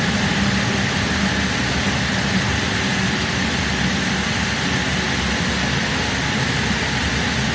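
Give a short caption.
Steady running noise inside a Sydney Trains K set double-deck electric train carriage while it travels: an even rumble with a faint steady hum.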